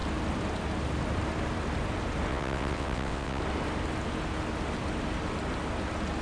Unit, Fuel Tank, Creekside, London, UK - Deptford Creek
One of a series of sounds collected as part of an MA research project exploring phenomenological approaches to thinking about the aesthetics and stewardship of public space. Deptford Creek - a narrow, sheltered waterway; an inlet and offshoot of London's snaking River Thames - is one of the most biodiverse landscapes for its size in the city, and part of the dwindling 2% of Thames’ tidal river edges to remain natural and undeveloped – a crucial habitat for London’s at-risk wildlife.
England, United Kingdom, 29 October, 14:00